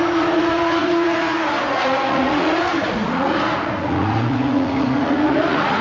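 Drift cars' engines revving up and down, several at once, their notes rising and falling repeatedly, over a steady hiss of spinning, sliding tyres.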